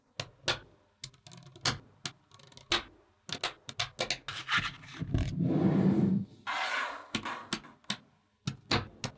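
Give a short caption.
Small magnetic balls clicking and snapping together, often in quick clusters of clicks, with a few short stretches of scraping as they are rolled or pushed into place.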